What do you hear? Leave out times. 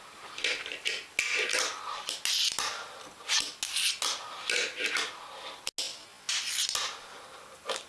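Fingerboard being flipped, popped and landed on a wooden tabletop and ground along a small metal rail: a quick run of sharp clacks of the deck and trucks hitting the wood, with short metallic scrapes and wheel rolls between them.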